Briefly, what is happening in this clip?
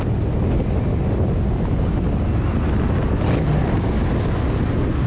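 Motorcycle engine running at steady road speed, mixed with wind blowing across the microphone. The level stays even throughout.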